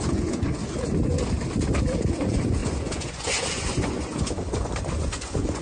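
Domestic pigeons cooing, a run of low, overlapping coos, with a brief rustle about three and a half seconds in.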